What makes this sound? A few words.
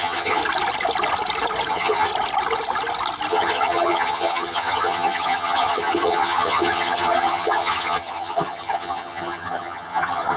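stream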